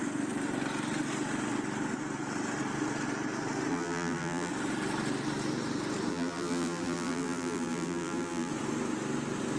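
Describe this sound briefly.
Garden tractor engines running steadily at working speed close by. The nearest is the 1969 Cub Cadet 126 carrying the camera, with the Onan engine of a restored 1979 Sears GT 19.9 plowing snow just ahead.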